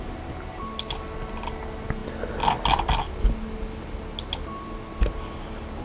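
Computer mouse clicking a few times, scattered sharp clicks over near-silent room tone.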